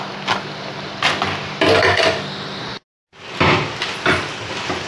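Metal wire skimmer knocking and scraping against a frying pan while puris are lifted and turned in hot oil, over the sizzle of the oil and a low steady hum. The sound drops out briefly about three seconds in, followed by a loud knock.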